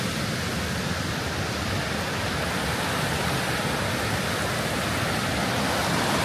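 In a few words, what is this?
creek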